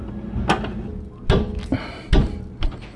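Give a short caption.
Hand ratchet and metal tools working the rear brake caliper bolts.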